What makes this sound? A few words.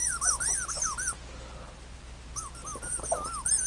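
squeaky toy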